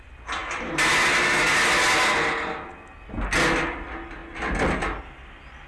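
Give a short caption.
Metal doors of a bin enclosure being opened and a plastic wheelie bin handled inside it.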